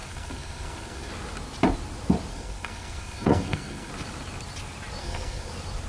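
Three sharp wooden knocks about half a second and a second apart, the last the loudest: a young foal's hooves striking wooden ground poles as it is led over them. A faint hum of insects runs underneath.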